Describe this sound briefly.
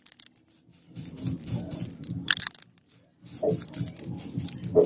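Irregular light clicks and scrapes as a steel cleaver is handled over a metal pan, with a faint low rumble between them.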